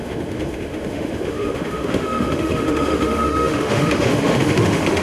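Miniature 7¼-inch gauge steam locomotive hauling a loaded passenger train toward the listener, its quick rhythmic mechanical beat growing steadily louder as it approaches.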